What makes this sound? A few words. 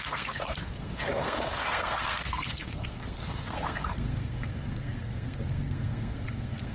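water splashing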